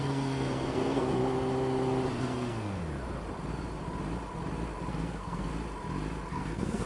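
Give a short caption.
Kawasaki ZX10R inline-four engine running at steady revs that sag slowly as the bike descends the hill.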